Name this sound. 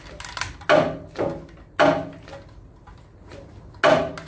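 swivel hub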